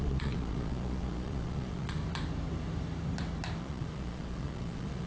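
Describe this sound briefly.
Sharp clicks of the Kichler Cool Touch remote control's buttons being pressed, about eight in all: single ones and quick pairs and triples. Under them runs a faint low steady hum.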